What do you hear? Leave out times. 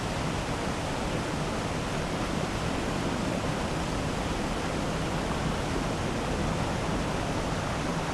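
Mountain creek water rushing over granite boulders in a small whitewater cascade into a pool: a loud, steady, even rush.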